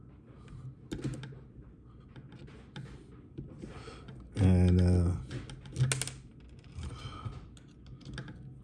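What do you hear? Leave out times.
Irregular small clicks and taps as a hex driver turns screws through the corners of a small cooling fan into a plastic 3D-printed printhead mount, with hands handling the plastic parts.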